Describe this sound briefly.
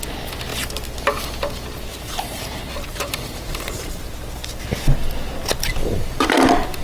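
Close handling of a wiring harness: scattered small clicks and rustles of corrugated plastic split wire loom being worked over bundled wires.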